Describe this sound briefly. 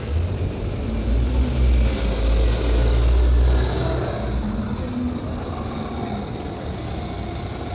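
Street traffic noise: a steady low rumble of road vehicles.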